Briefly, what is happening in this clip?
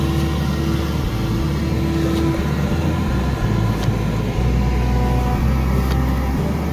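Road traffic running steadily, a low rumble that rises and falls in level, with a few sharp clicks over it.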